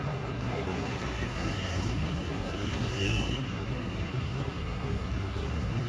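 Petrol dispenser pumping fuel into a motorcycle's tank: a steady mechanical hum with a faint high whine, and a brief high squeal about three seconds in.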